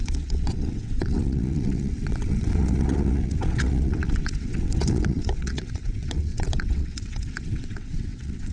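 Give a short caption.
YT Capra full-suspension mountain bike descending rocky dirt singletrack: tyres rumbling over dirt and stones, with frequent sharp clicks and knocks as the bike clatters over rocks, under a steady low rumble of wind on the microphone.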